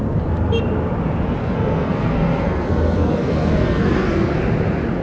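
Outdoor urban background noise: a steady low rumble of traffic, with a broader rush that swells and fades in the middle, like a vehicle passing. A single short click about half a second in.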